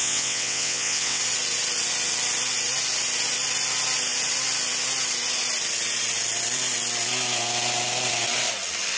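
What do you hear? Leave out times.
Stihl chainsaw running under load as it carves into a wooden log, its engine note holding steady.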